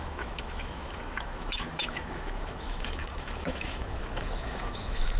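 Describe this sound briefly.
Birds chirping.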